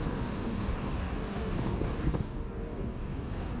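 Steady rushing hiss of water in a circular fountain pool. The hiss turns duller about two and a half seconds in.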